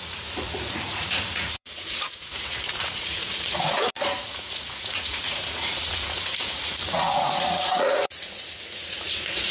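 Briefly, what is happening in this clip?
Red fish curry bubbling and sizzling in a clay pot.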